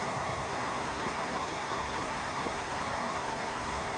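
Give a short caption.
Small forest creek falling over a short drop into a gully: a steady splashing run of water.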